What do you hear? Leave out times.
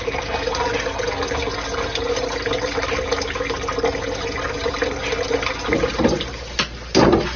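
Kitchen faucet running into a sink with a steady hum, while walleye fillets are rinsed under the stream.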